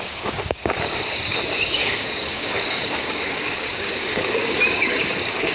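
Footsteps on a dirt path, then a sharp knock about half a second in. After it a small stream runs steadily, with a thin, steady high tone over the water noise.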